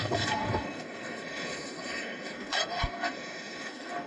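Metal camp mugs being handled and picked up, with one sharp metallic clink a little under three seconds in that rings briefly, then a soft low bump.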